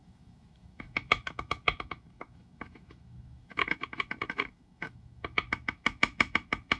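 Rapid clicking, about ten sharp clicks a second, in three bursts of one to one and a half seconds each, with a few single clicks between them.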